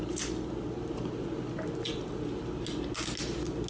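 Snow crab leg shells clicking and cracking as they are snapped and picked apart by hand. The cracks come singly, with a cluster of louder ones a little after three seconds in, over a low steady hum.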